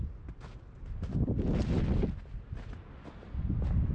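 Footsteps on snow and branches rustling against a jacket while walking through bushes, with a louder stretch of rustling about a second in that lasts about a second. A low wind rumble on the microphone runs underneath.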